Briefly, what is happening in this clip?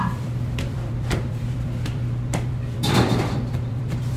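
Kitchen work sounds.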